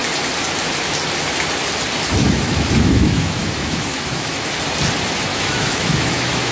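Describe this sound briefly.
Heavy rain falling steadily, its intensity starting to ease.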